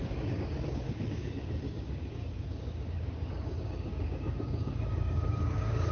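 Double-stack intermodal freight train rolling past: a steady rumble with the clatter of well-car wheels on the rails. Near the end it gets a little louder as the mid-train GE ES44AH distributed-power locomotive passes, and a thin whine sets in.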